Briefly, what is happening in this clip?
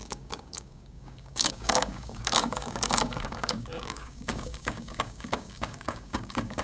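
Wire whisk stirring a thin egg-and-milk custard mixture in a stainless steel saucepan, its wires clicking and scraping rapidly against the pan.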